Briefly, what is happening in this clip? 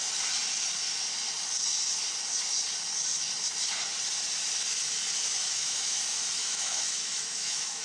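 Steam-cleaner wand blasting steam onto a tractor's greasy engine and chassis to degrease it: a loud, steady hiss of steam with small rises and falls as the jet is moved.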